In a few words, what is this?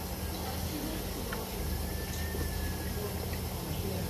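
chewing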